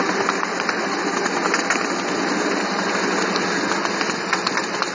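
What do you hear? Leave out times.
Ride-on scale model diesel locomotive running steadily along its track: a continuous mechanical hum from its drive.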